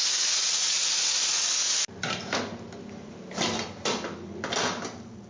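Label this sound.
pressure cooker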